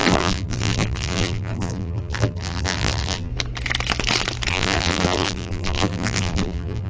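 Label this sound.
card packs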